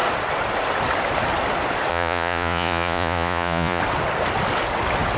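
Steady rush of river water running over a shallow riffle, with uneven low wind rumble on the microphone.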